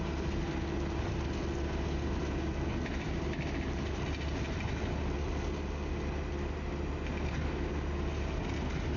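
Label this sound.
backhoe loader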